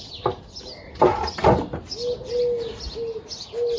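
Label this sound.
pigeon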